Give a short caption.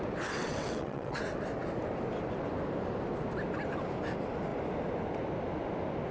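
Steady rush of a large, fast-flowing river, with three brief hissing bursts.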